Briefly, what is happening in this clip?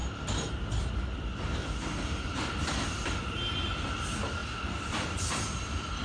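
An R179 subway train pulling away on elevated track, its steel wheels rumbling and clacking over rail joints with a steady high squeal.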